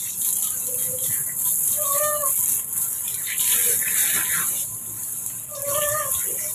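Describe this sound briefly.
Water from a garden hose splashing over a monkey being bathed and onto wet concrete, a continuous hissing splash that surges louder now and then as the stream and the hand move over the fur.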